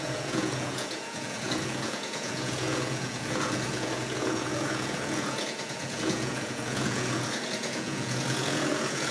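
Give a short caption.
Hand-held electric mixer running steadily, its beaters whisking runny cheesecake batter in a stainless steel bowl.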